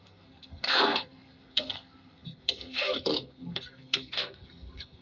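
Spatula scraping and knocking against a wok as vegetables are stirred, in short, uneven strokes.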